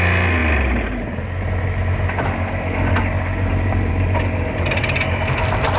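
Diesel garden tractor engine running at high revs, then throttled back about half a second in to a steady lower run, with scattered metallic clicks and rattles later on.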